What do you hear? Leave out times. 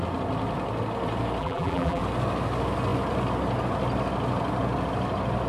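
Tractor-driven wheat thresher running steadily while wheat sheaves are fed into it. The spinning threshing drum and belt pulleys make a loud, continuous mechanical drone over the Fiat 480 tractor's diesel engine working under load.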